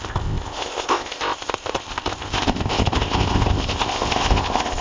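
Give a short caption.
Mountain bike riding fast down a dirt forest trail: wind rushing over the action camera's microphone together with tyre noise on the dirt, and sharp clicks and knocks as the bike rattles over bumps.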